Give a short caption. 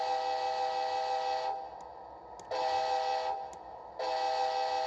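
HO-scale Athearn Genesis P42DC model's Tsunami sound decoder, heard through its small onboard speaker. It plays the diesel engine running.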